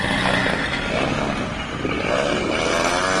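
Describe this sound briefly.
Engine and propeller of a radio-controlled scale model airplane running.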